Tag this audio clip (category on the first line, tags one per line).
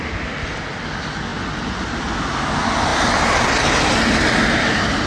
Sound effects > Vehicles
car
road